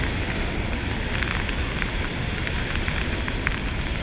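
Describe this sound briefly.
Steady rushing roar of Victoria Falls and its drenching spray, with wind buffeting the microphone.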